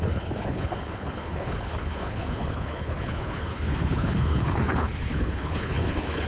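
Gearless scooter riding along the road: steady wind rushing over the microphone with low engine and road rumble, and a brief short sound about four and a half seconds in.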